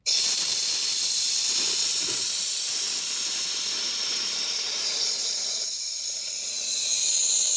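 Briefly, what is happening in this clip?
High-pressure test gas, held at about 8,000 psi, venting through a gas booster rig's pressure release port as the isolation valve is opened.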